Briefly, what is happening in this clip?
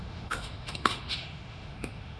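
Pickleball rally: sharp, hollow pocks of paddles striking the plastic ball.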